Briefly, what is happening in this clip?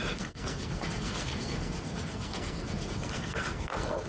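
Pen scribbling rapidly back and forth on an interactive whiteboard to shade in an area: a steady dry rubbing.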